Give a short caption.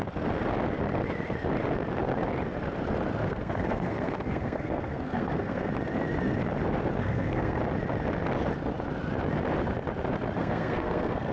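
Steady rush of wind over the microphone while riding a Yamaha Wild Star cruiser at road speed, with its V-twin engine running underneath.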